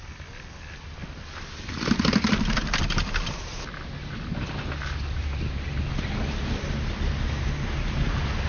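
Leitner chairlift carrying a chair past a line tower: about one and a half seconds in, the chair's rope grip runs over the tower's sheave assembly with a rapid clatter that lasts a couple of seconds. After that, a steady low rumble from the moving rope and wind on the microphone continues as the chair nears the top station.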